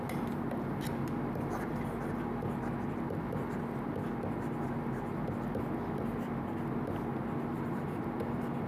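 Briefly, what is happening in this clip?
Stylus tapping and scratching on a tablet as handwriting is written, heard as small irregular clicks over a steady low hum.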